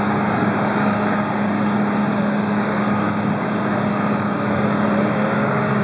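A motor or engine running steadily: an unchanging hum with a constant low drone.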